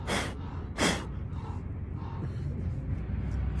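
Two short, sharp sniffs through a runny nose, under a second apart, over a steady low background rumble.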